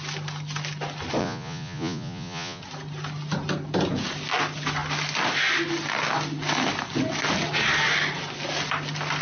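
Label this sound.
plastic wrap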